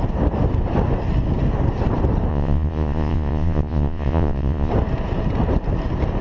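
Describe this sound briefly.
Wind buffeting the microphone of a chest-mounted action camera on a moving bicycle.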